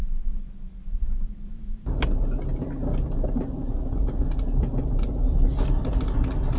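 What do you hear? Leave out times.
Vehicle driving on a rough mountain road: steady low engine and road rumble with many small rattles and knocks.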